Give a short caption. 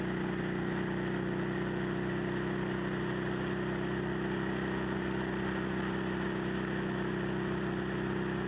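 Motorcycle engine and exhaust running at a steady cruise, with wind rushing over the microphone. The engine note holds even throughout, with no shifting or revving.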